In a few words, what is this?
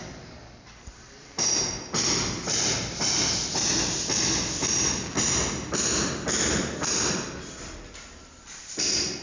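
hammer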